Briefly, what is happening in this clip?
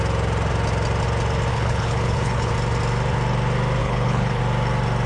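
Snapper LT200 riding mower engine running steadily.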